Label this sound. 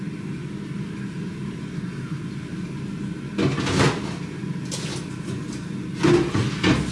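refrigerator door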